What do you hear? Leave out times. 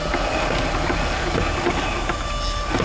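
Small electric motors of radio-controlled scale crawler trucks whining as they creep over the forest floor.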